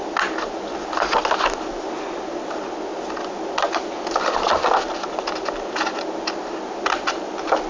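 Scissors snipping short cuts into the edge of a red paper owl cut-out: sharp clicks in small clusters with pauses between, a quick run of snips about half a second in and another around three and a half to four and a half seconds in.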